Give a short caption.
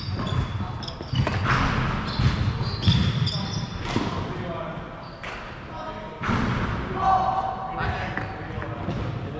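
Doubles badminton play on a wooden sports-hall floor, echoing in the large hall: repeated sharp racket strikes on the shuttlecock, thudding footsteps and short high shoe squeaks.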